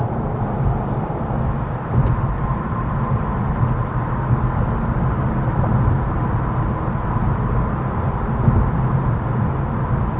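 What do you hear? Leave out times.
Road and engine noise inside a car driving on the freeway: a steady low rumble, with a faint steady high whine through much of it and a few light knocks.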